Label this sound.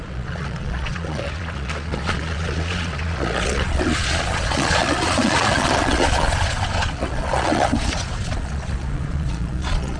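water splashing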